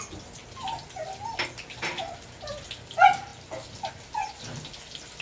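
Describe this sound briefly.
Isaw (chicken intestines) deep-frying in a wok of bubbling oil, crackling.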